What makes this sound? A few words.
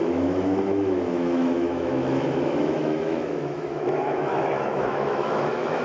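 motorcycle engine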